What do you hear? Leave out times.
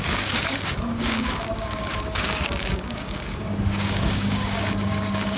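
Thin plastic bags crinkling in several short rustles as they are handled and held open.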